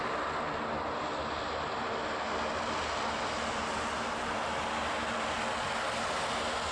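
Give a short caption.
Steady jet noise from the Rolls-Royce engines of a Boeing 777-200ER on final approach and landing.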